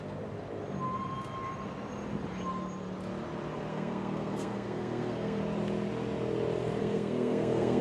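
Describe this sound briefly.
Heavy freight train passing.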